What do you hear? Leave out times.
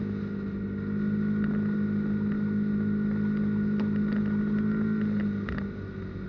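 Motorcycle engine running at a steady cruising note.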